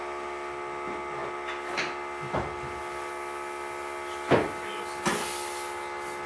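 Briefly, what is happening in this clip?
A steady electric hum throughout.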